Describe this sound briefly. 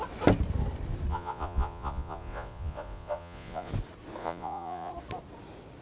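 Backyard hens clucking.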